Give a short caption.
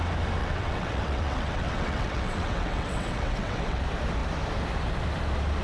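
Steady road noise of a car on the move, a continuous low rumble under an even hiss.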